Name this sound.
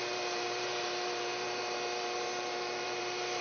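vacuum cleaner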